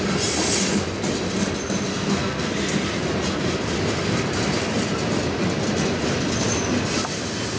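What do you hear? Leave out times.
Freight train rolling past close by: a steady, loud rumble with the wheels clacking over the rail joints.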